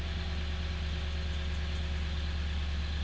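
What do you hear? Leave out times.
2008 Toyota Tundra pickup's engine idling with a steady low hum.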